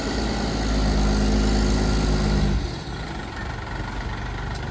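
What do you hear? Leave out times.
2006 Mack CV713 Granite rear-load garbage truck's diesel engine running, its speed stepping up and down.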